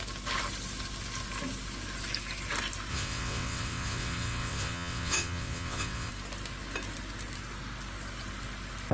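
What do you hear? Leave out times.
Raw chicken mince sizzling as it fries in hot oil in a pan, stirred with a spoon, with a steady hiss and small crackles.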